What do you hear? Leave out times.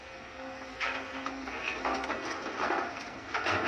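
Sumitomo hydraulic excavator's diesel engine running steadily.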